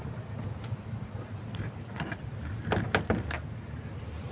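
Light metallic clinks and taps of tools and parts handled at a car's bare front wheel hub, about half a dozen scattered strikes over a low steady hum.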